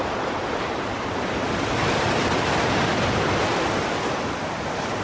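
Ocean surf: a steady wash of waves that swells to its loudest in the middle and then ebbs.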